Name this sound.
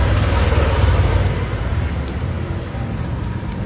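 ambient rumble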